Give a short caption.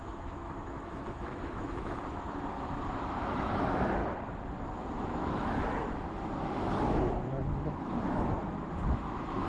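Wind rush and road rumble from a Dualtron Thunder electric scooter riding at speed.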